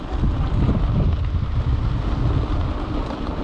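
Wind buffeting the microphone while a mountain bike is ridden over rough ground, its tyres and frame rumbling; the rumble gets louder about half a second in.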